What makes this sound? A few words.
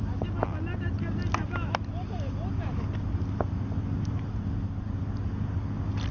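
hum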